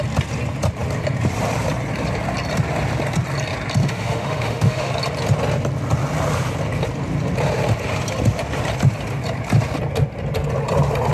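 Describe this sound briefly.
Block ice being worked by hand.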